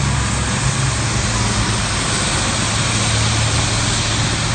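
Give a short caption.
Asphalt cold-milling machine working the street with a steady low diesel drone.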